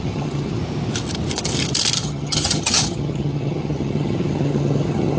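Die-cast metal toy cars clinking and clattering against one another and a plastic basket, with a few light clicks early on and two louder clatters around the middle. A steady low rumble runs underneath.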